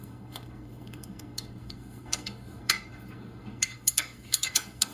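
Steel combination wrenches clinking and ticking against the bolts and mount bracket of the engine as they are fitted on. The sharp metallic clicks come a few at a time, then bunch together about four to five seconds in, over a faint steady hum.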